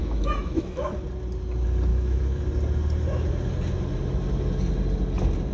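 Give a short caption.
Steady low rumble of a vehicle's engine and road noise heard from inside the cabin while driving, with a few faint brief sounds over it.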